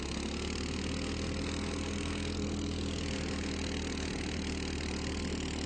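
Small single-cylinder petrol engine of a tracked motorized snow tow running under load, climbing in speed over the first second and then running steady.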